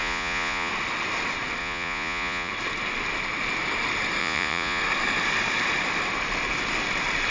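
Steady rushing of whitewater rapids on the Arkansas River, running at about 2,200 cfs, around a paddled inflatable raft.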